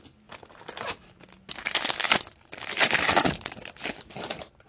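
Foil wrapper of a 2018-19 Upper Deck Series 1 hockey card pack crinkling and tearing open, with the main tearing bursts about two and three seconds in.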